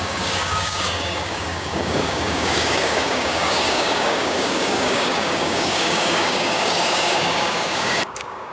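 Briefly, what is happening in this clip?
Union Pacific diesel freight locomotives sounding a long horn blast as they approach.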